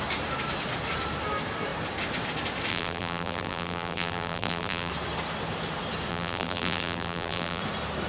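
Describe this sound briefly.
Pakistan Railways passenger coaches rolling slowly past on departure: a steady rumble of wheels on rail with scattered clicks.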